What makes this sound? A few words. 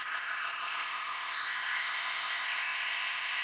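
beard trimmer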